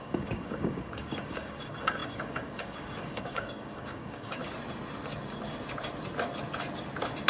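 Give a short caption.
A socket ratchet wrench clicking in short bursts as a bolt on a David Bradley walking tractor's engine is turned.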